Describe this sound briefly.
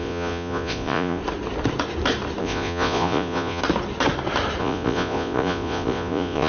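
Phillips screwdriver poking and scraping through a bolt hole in a hard plastic child bike seat to punch the hole open, with scattered small clicks and scrapes of plastic being handled.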